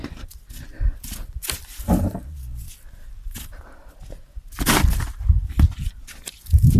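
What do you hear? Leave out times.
Blue plastic snow shovel scraping and crunching into packed snow in irregular strokes.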